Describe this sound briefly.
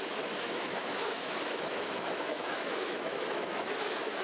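Loaded grain hopper cars of a long freight train rolling past close by: a steady rumble of steel wheels on rail, with clicks as wheels cross rail joints.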